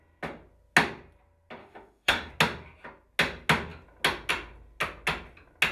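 Hammer tapping the handle of a flat-blade screwdriver, driving its tip into the wood along the edge of an old window hinge to cut in the corner so it won't tear out. About sixteen sharp taps, spaced out at first and then quicker, about three a second.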